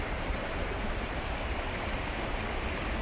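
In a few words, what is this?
running water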